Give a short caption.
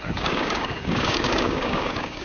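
Mountain bike descending a rough dirt trail: tyres rolling over dirt and stones and the bike rattling over bumps, with heavy wind buffeting the camera microphone.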